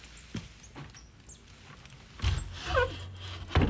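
A wooden plank hut door being pulled shut: a short squeak falling in pitch, typical of a hinge, then a sharp bang as the door closes near the end. A few light knocks come before it.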